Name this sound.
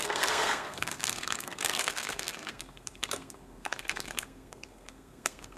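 plastic packaging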